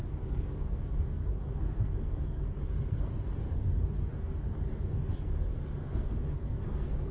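Steady low rumble of a suburban electric train running at speed, heard from inside the passenger carriage.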